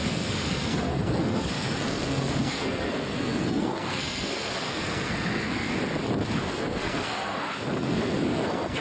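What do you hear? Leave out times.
Heavy wind noise on the camera's microphone from the skydiver's exit and freefall.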